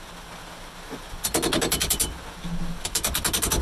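Two quick runs of light hammer taps on a bent steel flat-bar ring clamped in a bench vise, about ten sharp metallic taps a second, the first starting about one and a half seconds in and the second about three seconds in.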